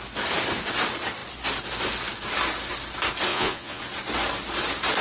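Clear plastic bag rustling and crinkling as it is handled, with a few sharper crackles, the loudest near the end.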